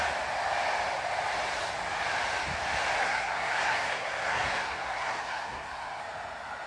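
PKP Intercity passenger coaches rolling past at speed behind an EP07 electric locomotive: a loud, steady rush of steel wheels on the rails, easing off as the last coach goes by near the end.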